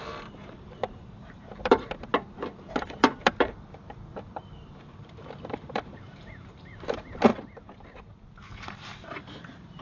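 Needle-nose pliers clicking and knocking against the rubber spark plug boot and surrounding plastic of a Vespa LX engine while the boot cap is worked loose. A burst of sharp clicks and taps comes about one to three seconds in, then a single loud click about seven seconds in.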